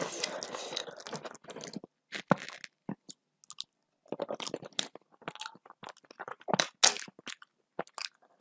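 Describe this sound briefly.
A person chewing and crunching a meal of rice, dal and vegetables eaten by hand.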